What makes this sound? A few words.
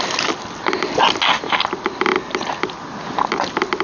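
footsteps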